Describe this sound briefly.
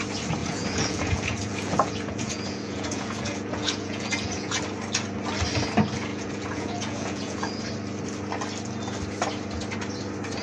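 A sow and her piglets chewing fresh greens: a steady patter of wet crunching and smacking, with faint high chirps recurring throughout.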